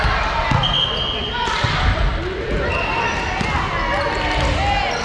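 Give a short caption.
Indoor volleyball rally in a large echoing hall: players' voices calling out, several short high squeaks of sneakers on the hardwood court, and the sharp knocks of the ball being hit.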